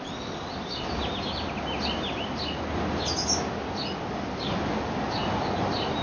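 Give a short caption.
Small birds chirping and trilling in the background, many short high calls scattered throughout, over a steady low hum of ambient noise.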